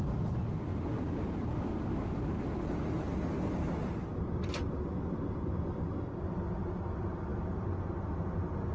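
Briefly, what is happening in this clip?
Steady in-flight cabin noise of a Boeing 777-300ER: the constant rush of airflow and engines.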